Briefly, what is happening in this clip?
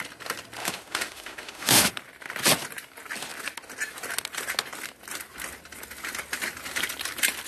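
Homemade tracked robot driving on ice: its electric drive motors whine steadily under a fast, continuous clatter of the track links, with a few sharper knocks as it meets obstacles.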